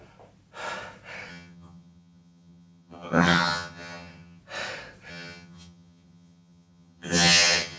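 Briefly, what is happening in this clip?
A man breathing hard through a set of barbell deadlifts.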